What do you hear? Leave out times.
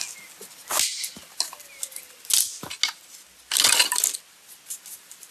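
Dry sticks snapping as they are broken by hand: a series of sharp cracks at irregular intervals, with short rustles of wood being handled between them. It opens with a soft knock of tomatoes going into a cast iron pot.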